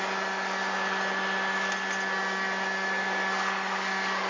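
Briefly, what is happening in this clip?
Electric leaf blower running steadily at full power: a constant motor whine over a loud rush of air, blowing dust out of an open server case. It is heard right at the blower's body.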